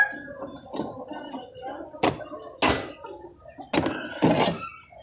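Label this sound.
rooster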